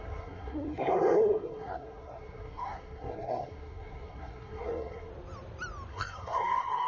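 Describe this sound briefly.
Pinscher puppy crying loudly in separation distress: repeated high-pitched whines and yelps that slide down in pitch.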